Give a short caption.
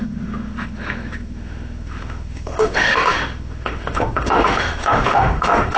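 Hammer blows on metal, driving out a stuck seal from a Land Rover Defender 90 rear hub.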